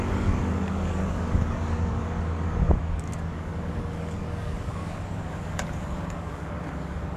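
Hino 300 truck's diesel engine idling steadily, with a couple of light clicks over it.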